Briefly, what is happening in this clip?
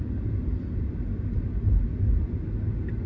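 Steady low road and tyre rumble inside a Tesla electric car's cabin while it drives.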